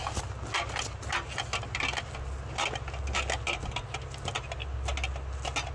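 Boots crunching and scuffing on dry forest duff and debris, with metal gear on a faller's belt jangling: irregular crunches and clicks that grow fainter as the walker moves away, over a faint steady low hum.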